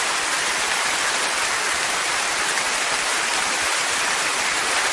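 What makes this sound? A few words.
noise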